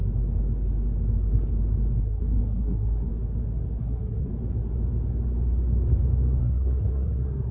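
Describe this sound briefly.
Alfa Romeo MiTo driving slowly in traffic, heard from inside the cabin: a steady low rumble of engine and road noise, with a few faint clicks.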